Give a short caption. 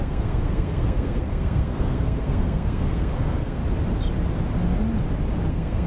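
Steady low rumbling noise, strongest in the bass, with no distinct events.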